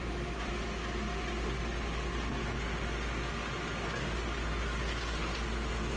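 Konica Minolta office copier running as it prints a copy: a steady mechanical hum, with a single sharp click about four seconds in.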